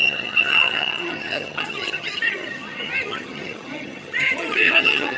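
A single whistle blast, one steady high note lasting about a second, just after the start, amid players shouting to each other across a football pitch during a training scrimmage.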